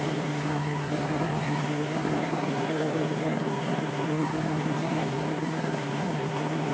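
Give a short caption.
Motorboat engine accelerating under load as it pulls riders up out of the water.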